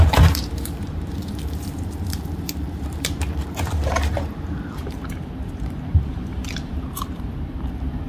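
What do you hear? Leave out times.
Crunching and chewing of a crisp, fridge-chilled puffed-grain gangjeong bar, with scattered sharp crackles.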